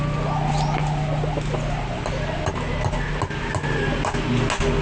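Irregular sharp clicks and taps, a dozen or so, over a low steady hum that fades out about two seconds in.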